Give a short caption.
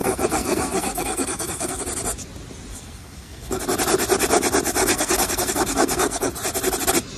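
Prismacolor Parma Violet coloured pencil scratching on paper.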